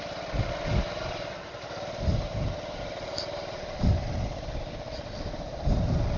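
Motorcycle engine running steadily as the bike rolls slowly over a rough dirt track, with several low thumps every second or two.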